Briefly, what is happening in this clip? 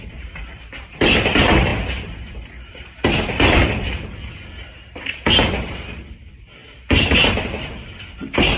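Boxing gloves striking the padded arms of a Body Action System spinning-bar trainer with hooks and uppercuts.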